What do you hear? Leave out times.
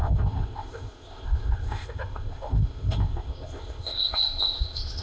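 Birds calling outdoors: clusters of short high chirps that come and go, with clucking like domestic fowl, over bursts of low rumble.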